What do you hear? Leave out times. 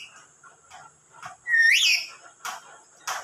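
Lory calling: several loud, sharply rising whistles.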